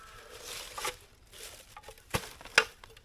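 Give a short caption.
Sharp, irregular knocks and scraping of a bolo knife working a green bamboo tube, with bamboo tubes being handled.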